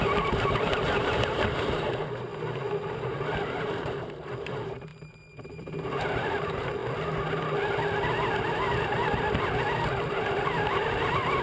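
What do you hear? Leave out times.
Electric radio-controlled truck's motor and gears whining, the pitch rising and falling with the throttle.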